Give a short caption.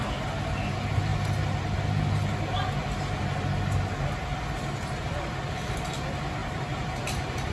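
Fire trucks' diesel engines running at idle: a steady low hum, with a few light clanks of equipment now and then.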